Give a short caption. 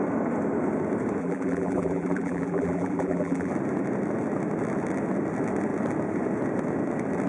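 Steady cabin noise inside a Boeing 737-800 moving along the runway, with its CFM56-7B jet engines running and heard through the fuselage near the wing.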